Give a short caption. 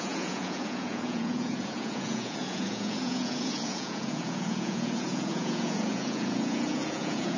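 Motor vehicle running: a steady low engine hum that shifts gently up and down in pitch, over road noise.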